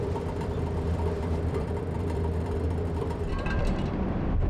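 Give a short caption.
Hot water poured from a kettle into a drip-bag coffee in a titanium mug, over a steady low hum.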